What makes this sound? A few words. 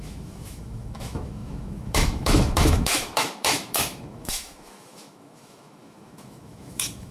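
tapping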